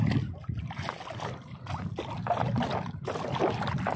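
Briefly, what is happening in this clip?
Shallow seawater splashing and sloshing in short, uneven strokes.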